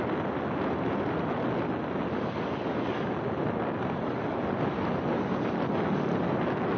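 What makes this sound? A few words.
wind noise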